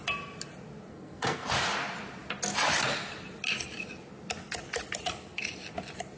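Steel snap ring and a metal pick clicking and scraping against the input-shaft bearing bore of an NV241 transfer case as the ring is worked into its groove. A few sharp clicks, two longer scrapes between about one and a half and three seconds in, then a run of light metallic ticks.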